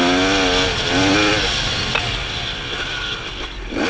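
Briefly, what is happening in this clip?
Dirt bike engine being ridden hard, its pitch climbing and dropping back many times as the throttle is opened and closed.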